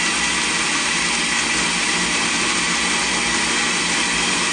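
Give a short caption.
Electric countertop blender grinding chopped strawberries in water, its motor running steadily and loudly.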